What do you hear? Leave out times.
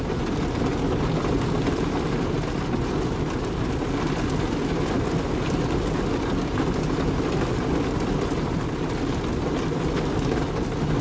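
Steady rain with a constant low rumble under it and scattered sharp drop hits.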